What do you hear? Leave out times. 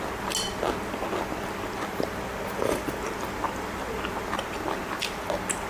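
A person eating close to the microphone: chewing and biting spicy pork salad and raw greens, with wet mouth clicks and irregular crisp crunches.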